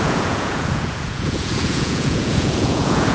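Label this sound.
ocean waves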